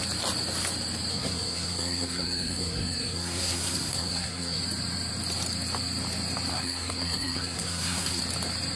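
Crickets trilling steadily on one high pitch, with a few faint clicks from a wrench being worked on a bolt.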